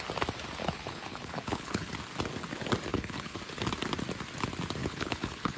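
Steady rain falling on a tent, heard from inside, with many individual drops tapping irregularly on the fabric.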